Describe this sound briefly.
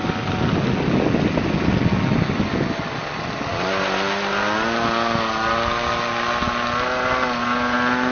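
Radio-controlled model autogyro in flight: the engine and propeller give a steady buzz whose pitch wavers up and down as the model flies past.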